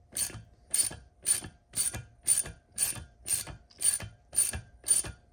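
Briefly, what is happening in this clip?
Hand ratchet turning a titanium bolt into an injector port of a BMW N54 cylinder head, to block off the direct-injection port.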